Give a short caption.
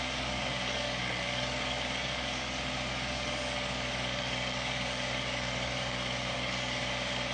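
Komatsu PC27 mini excavator's diesel engine running steadily while the boom and arm are worked.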